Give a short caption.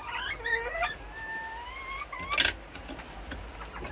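Serama bantam hens calling with drawn-out calls that step up and down in pitch, overlapping one another.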